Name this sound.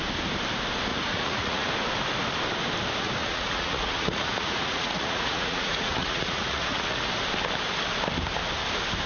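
iceberg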